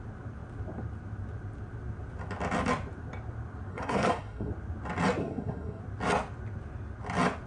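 A kitchen knife slicing through a palm frond and onto an end-grain wooden cutting board, five cuts about a second apart, each a short crisp stroke.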